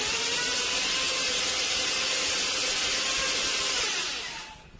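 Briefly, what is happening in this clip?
Handheld electric drill-type honing machine working inside a motorcycle engine cylinder bore.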